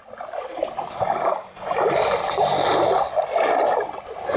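Shallow river water swishing and sloshing around a wader's legs, in repeated soft swells as he steps through it.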